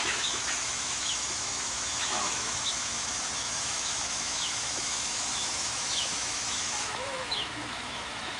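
A bird chirps repeatedly in short, quick notes over a steady high hiss that stops suddenly about seven seconds in.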